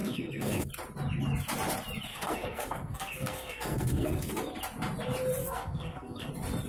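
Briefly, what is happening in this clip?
Collared doves (puter) cooing low and drawn-out in an aviary, with wing flutters and scattered small clicks.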